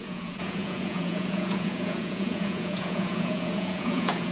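A steady low machine hum of 3D printers running, with two faint clicks about three and four seconds in.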